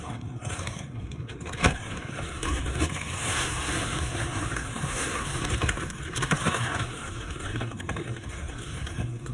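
Plastic zip-top bag crinkling as crushed Oreo cookies are poured and shaken out of it into a glass bowl, a continuous rustle that is loudest in the middle. A single knock about one and a half seconds in.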